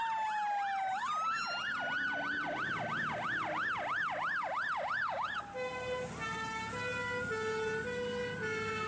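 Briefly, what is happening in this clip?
Fire engines' diesel engines running as they pull out.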